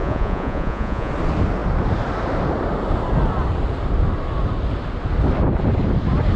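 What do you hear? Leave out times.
Small waves washing onto a sandy beach, with wind buffeting the microphone.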